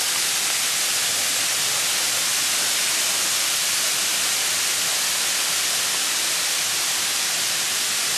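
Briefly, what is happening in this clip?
Steady hiss of Manoa Falls, a tall, thin waterfall, pouring down a rock face and splashing into the pool at its base.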